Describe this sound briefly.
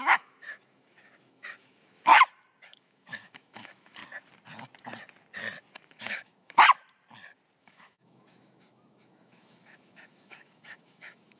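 Silky Terrier barking during play.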